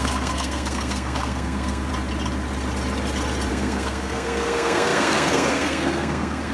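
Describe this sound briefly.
Tractor engine running steadily while driving a tractor-mounted star-type under-row weeder through orchard soil.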